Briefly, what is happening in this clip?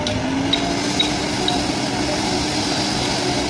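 JCB 3DX Plus backhoe loader's diesel engine running steadily, with a series of sharp knocks from the machine at work.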